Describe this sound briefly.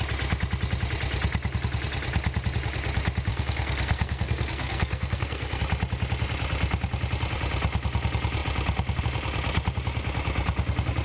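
Single-cylinder diesel motorcycle engine idling steadily, its exhaust giving rapid, even knocks.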